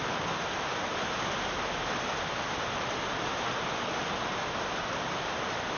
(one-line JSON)
{"title": "Takano, Ritto, Shiga Prefecture, Japan - Thunder Shower", "date": "2014-07-18 18:21:00", "description": "Evening thunder shower in my neighborhood.", "latitude": "35.03", "longitude": "136.02", "altitude": "109", "timezone": "Asia/Tokyo"}